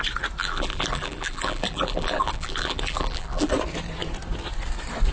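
Close-miked eating of braised beef bone marrow: wet mouth smacking and slurping, with many small sharp clicks of a metal spoon against the bone.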